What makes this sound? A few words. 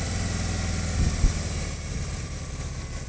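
motorcycle engine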